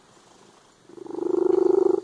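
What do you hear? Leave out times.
Domestic cat purring loudly.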